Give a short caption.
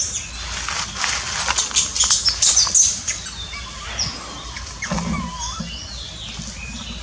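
Forest birds chirping and calling, many short high chirps and whistled glides throughout.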